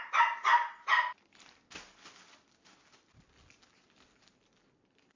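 A small dog barking: four quick, high barks in the first second and a half.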